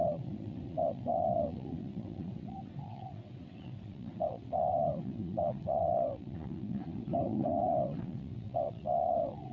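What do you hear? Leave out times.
Spotted dove cooing: repeated soft coo notes in runs.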